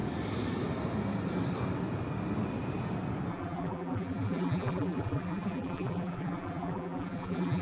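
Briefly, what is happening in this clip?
Steady ambient rumble and hum of an underground railway station platform, even in level throughout, with no train arriving or departing.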